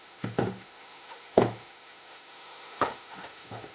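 About five light knocks of pliers and a cord with a metal crimp end being handled and put down on a tabletop, the loudest a little under two seconds in.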